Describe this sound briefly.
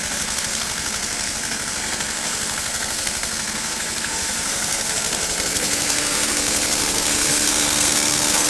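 Engine-driven straw chopper running.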